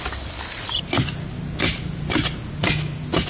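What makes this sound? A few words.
chopping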